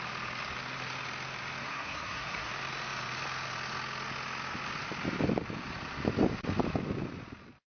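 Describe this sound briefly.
An engine idling steadily.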